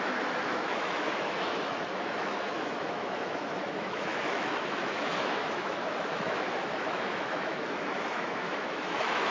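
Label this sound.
wind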